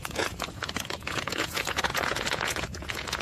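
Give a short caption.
Crinkling and tearing of a foil-laminate MRE pouch as it is torn open and handled.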